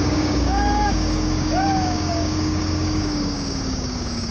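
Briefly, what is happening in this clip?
Tractor engine running steadily as the tractor works through deep mud.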